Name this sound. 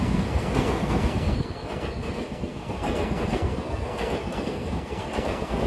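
electric train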